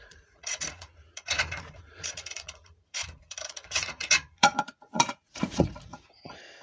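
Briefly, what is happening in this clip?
Socket ratchet clicking in uneven bursts as it runs off the freshly loosened nut of an exhaust clamp at the rear silencer.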